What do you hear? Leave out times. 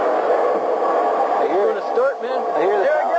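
Indistinct voices over a steady background din, with many short rising-and-falling voice contours and no clear words.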